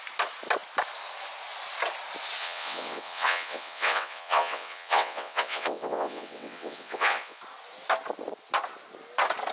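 Old weathered wooden boards being knocked and pried loose with a hammer: irregular sharp wooden knocks and cracks, several in quick succession at times.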